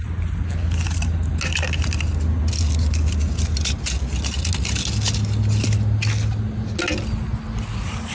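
Light clicks and rattles of blown-apart phone and case pieces being handled, over a low steady rumble, with a sharper click about seven seconds in.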